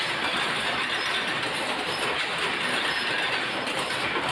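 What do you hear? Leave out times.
Mild-steel chain-making machines running: a steady, dense metallic clatter of rapid clicks and knocks.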